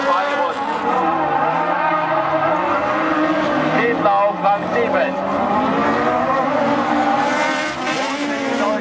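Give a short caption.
Autocross racing car engines at race speed, loud and continuous. Their pitch drops and climbs back several times as the drivers lift off and accelerate through the corners.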